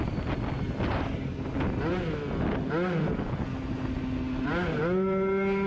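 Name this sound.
scooter engine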